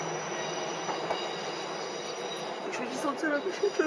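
A vehicle's steady mechanical noise with several faint, high, steady whines running through it.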